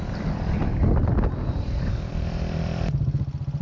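Motorcycle engine running at road speed with air rushing over the microphone. About three seconds in, the sound changes abruptly to a steadier, lower engine hum.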